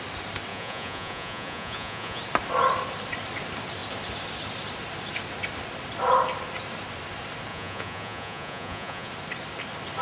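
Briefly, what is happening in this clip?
Outdoor birdsong.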